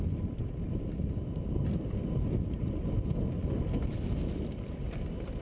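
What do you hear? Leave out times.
Mountain bike rolling fast down a dirt trail, heard from a helmet-mounted camera: a steady low rumble of the tyres on the dirt and the bike rattling over the ground, with wind on the microphone.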